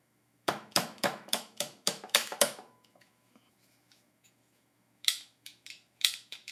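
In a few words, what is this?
gunsmithing tools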